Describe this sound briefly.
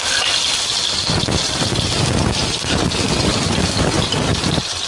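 Minced garlic sizzling in hot oil in a frying pan.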